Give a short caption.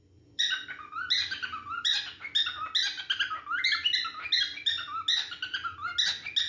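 A cockatiel singing: a rapid, continuous warble of short whistled chirps rising and falling in pitch.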